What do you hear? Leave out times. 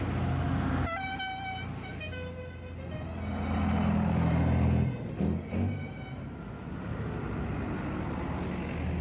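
Farm tractors' diesel engines running as a column of tractors drives past.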